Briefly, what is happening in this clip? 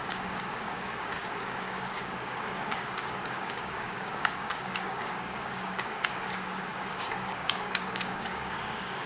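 A deck of tarot cards being shuffled by hand: scattered soft clicks and slaps of cards against each other, over a steady low hum.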